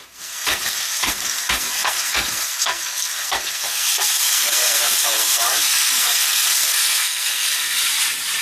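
About eight sharp knocks, roughly two a second, then from about four seconds in the loud sizzle of food frying in hot oil in a pan over a gas flame.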